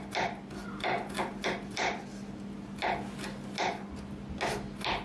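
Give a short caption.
Kitchen knife chopping garlic cloves on a wooden cutting board, each cut a sharp click of the blade on the board. A few single cuts come first.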